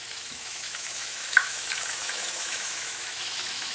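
Battered catfish nuggets sizzling in hot oil, just dropped into oil at a high temperature. A steady hiss builds a little over the first second or two, and a single sharp click comes about one and a half seconds in.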